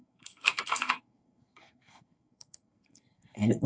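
Typing on a computer keyboard: a quick run of keystrokes about half a second in, then a few fainter clicks. A woman's voice starts near the end.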